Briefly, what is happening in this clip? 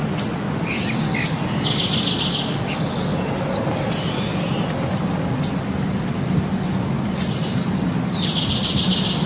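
Birdsong.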